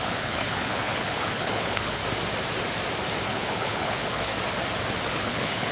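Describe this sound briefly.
Heavy rain pouring down steadily, an even rushing hiss.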